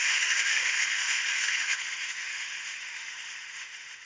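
A handheld rattle shaken steadily, giving a grainy hiss that fades out toward the end.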